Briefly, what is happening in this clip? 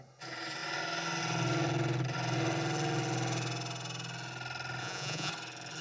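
Wood lathe running while a small ring hollowing tool cuts the inside of spinning end grain: a dense scraping hiss of shavings over the steady hum of the lathe.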